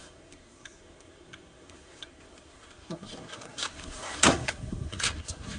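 Geo Metro car door being opened and shut: quiet for about three seconds, then rustling and movement, a sharp thud of the door closing about four and a half seconds in, and another knock about a second later.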